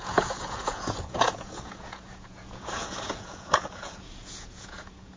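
Boxed and blister-carded toy cars being handled in a plastic storage tub: cardboard and plastic packaging rustling and shuffling, with a few sharp clacks as packages knock together and against the tub.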